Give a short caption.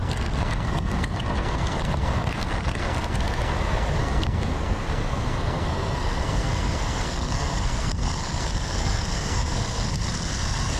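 Severe-thunderstorm wind of over 65 mph driving rain and hail against a car, heard from inside as a loud, dense, unbroken rush.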